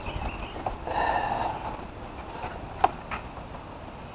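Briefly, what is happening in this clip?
A few soft scuffs and sharp clicks from someone moving about on dry dirt and pine needles, over a low steady rumble.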